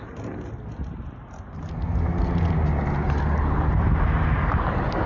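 Bird electric scooter riding along pavement: a steady rumble of wheels and wind on the microphone, louder from about one and a half seconds in, with a faint motor hum underneath.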